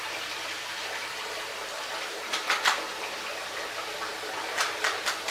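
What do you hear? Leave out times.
A few short splashes of water.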